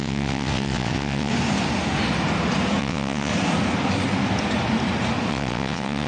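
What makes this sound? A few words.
traffic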